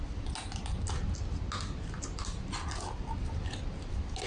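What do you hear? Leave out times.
Slime being squished and pulled by hand, with soft sticky squelches and small clicks and pops at irregular intervals as purple slime is worked out of a plastic jar and pressed into glitter slime.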